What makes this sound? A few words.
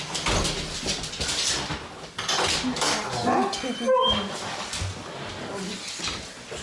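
dog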